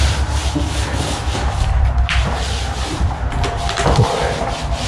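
Epoxy primer being spread over a floor with a roller: a continuous swishing rub of the applicator on the surface, with a sharp click a little over two seconds in and a few light knocks around four seconds.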